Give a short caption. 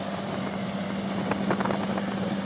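Large four-wheel-drive tractor's 18.1-litre six-cylinder turbo diesel working under load while pulling a tillage implement.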